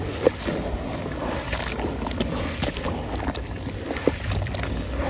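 Hands kneading wet sand cement in a basin of water: continuous wet squishing and sloshing with gritty grinding. There are small clicks of grains throughout and a couple of sharper ticks.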